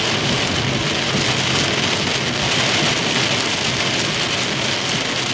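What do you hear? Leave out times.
Heavy thunderstorm rain beating on a moving car's roof and windscreen, heard from inside the car together with tyre spray on the flooded road.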